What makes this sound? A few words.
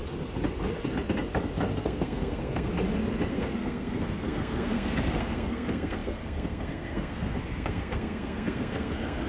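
train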